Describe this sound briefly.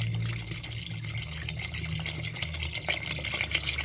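Water pouring steadily from a plastic jug into an aluminium pot of beef whose broth has cooked down, splashing into the pot as it is topped up, with a low hum underneath.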